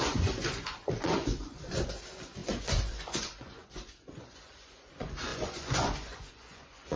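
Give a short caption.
A large cardboard box being opened by hand: its flaps and sides are pulled back, with cardboard creasing and scraping and a series of sharp knocks and crackles.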